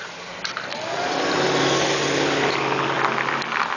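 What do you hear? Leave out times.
A car driving, heard from inside the moving car.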